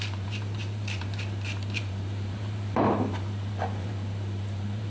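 Hand pepper mill grinding: a run of light clicks, about three a second, for the first two seconds. About three seconds in the mill is set down on the counter with a sharp knock, followed by a smaller knock, over a steady low hum.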